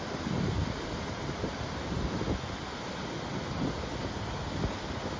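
A waterfall and white-water river rushing steadily through a narrow rock gorge, a continuous dense rush of water. Wind buffets the microphone in irregular low gusts over it.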